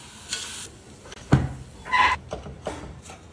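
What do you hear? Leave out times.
Mushrooms sizzling in a hot cast iron skillet, with clacks and scrapes as they are laid in and moved about, and one heavy thump of the pan.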